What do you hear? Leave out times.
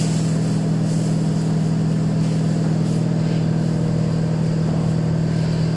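A steady low mechanical hum, with a few faint scrapes of a silicone spatula stirring in a stainless steel bowl.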